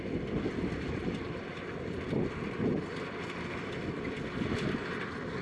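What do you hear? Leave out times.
Kubota DC-105X combine harvester running steadily while cutting rice, its engine and threshing gear making a constant mechanical clatter.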